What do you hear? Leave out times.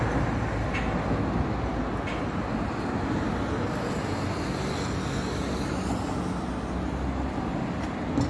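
Steady rush of road traffic from cars driving along a wide multi-lane road.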